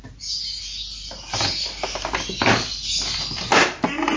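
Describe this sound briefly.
Hard plastic knocks and clatter from a Fisher-Price Laugh & Learn toy kitchen as its drawer is pushed in and its fridge door is swung shut.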